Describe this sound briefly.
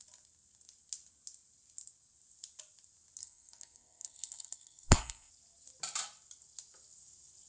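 Cumin seeds crackling and sizzling in hot oil in a stainless steel kadai: a faint high hiss with many small irregular pops.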